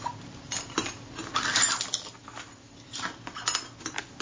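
Small metal and plastic camera parts and tools being handled on a work mat: scattered light clicks and clinks, with a busier run of clicks and scraping about one and a half to two seconds in.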